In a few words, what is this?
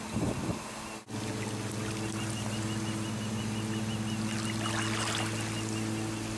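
waves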